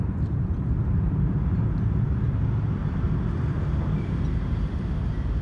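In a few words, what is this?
vehicle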